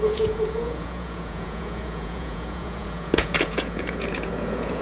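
Steady background hum, like a fan or air conditioner, with a short run of sharp clicks a little past halfway as small hands squeeze and stretch a ball of stiffening homemade slime.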